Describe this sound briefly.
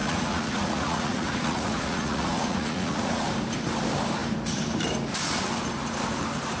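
Industrial wood lathe running, its carriage-mounted cutter shaving a spinning log into a round cylinder: a steady machine noise with a constant low hum.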